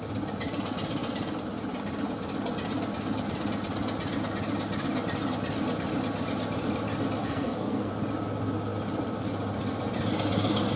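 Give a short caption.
Diesel locomotive engine running as the locomotive moves slowly along the tracks, a steady low hum that grows gradually louder as it comes closer.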